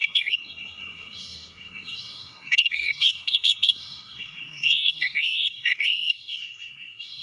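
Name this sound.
magpie-robin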